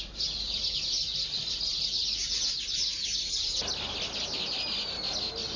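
A chorus of many baya weavers chattering together, a dense stream of rapid high chirps.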